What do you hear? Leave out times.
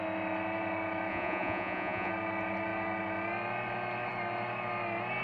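RC submarine's electric drive motor whining steadily, its pitch stepping up and down with throttle several times.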